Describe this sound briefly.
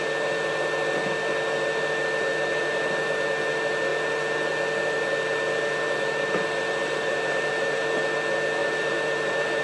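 A small electric fan running steadily, an even whir with a constant low hum and a high whine through it.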